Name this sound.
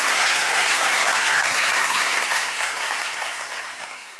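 audience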